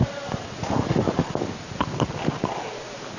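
Clip-on lapel microphone being handled and adjusted. There is a series of sharp clicks and knocks and fabric rustling against the mic, with a softer rustle near the end.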